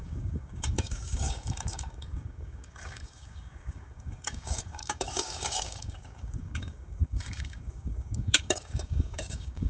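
A metal ladle clinking against a pot and an enamel bowl as dried chickpeas are tipped into a pot of broth with small splashes. The clinks are scattered, with a busier cluster a little past the middle, over a steady low rumble.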